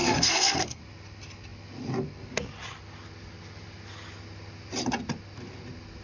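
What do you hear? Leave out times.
Several short rubbing and scraping noises.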